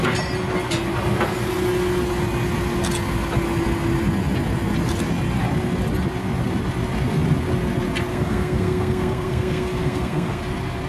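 An engine running steadily, a low rumble with a held hum over it, with a few sharp clicks and knocks scattered through.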